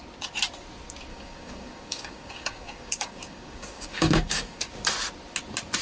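Small plastic clicks and handling noise from a pocket radio's case as a micro SD card is worked into its side slot and its buttons are pressed, with one louder knock about three and a half seconds in.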